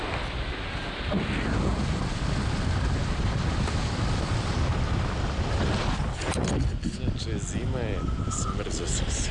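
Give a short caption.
Wind buffeting the camera microphone during paraglider flight: a heavy, steady low rumble throughout, broken by a few sharp knocks.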